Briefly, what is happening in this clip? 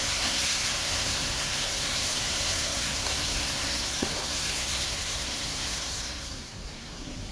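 Onion-and-spice masala sizzling in a wok as it is stirred with a wooden spatula, with an occasional knock of the spatula against the pan.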